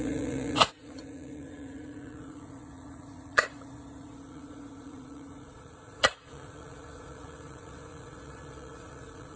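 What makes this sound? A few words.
knocks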